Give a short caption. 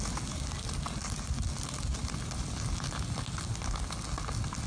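Small wood fire crackling with scattered pops, over a steady low rumble, with a few louder dull knocks.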